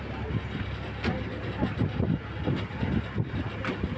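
Passenger boat's engine running with a steady low drone, mixed with wind buffeting the microphone and a couple of sharp knocks.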